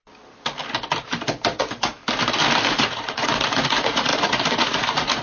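Fast typing on a computer keyboard: a dense, irregular run of key clicks that starts about half a second in, just after a brief click.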